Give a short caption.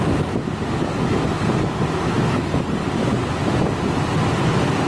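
Steady rush of air streaming past a glider's cockpit in flight, buffeting the microphone, with no engine.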